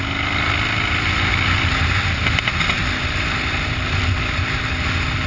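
Harley-Davidson V-twin motorcycle engine running steadily while the bike is ridden, heard from the rider's seat.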